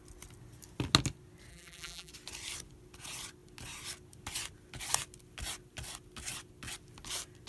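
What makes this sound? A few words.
paper rubbing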